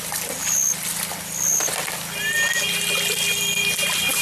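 Water splashing and slapping as people bathe and wash clothes in a shallow river pool, with scattered sharp knocks. A short high chirp repeats about every two thirds of a second, and a faint steady low hum lies underneath.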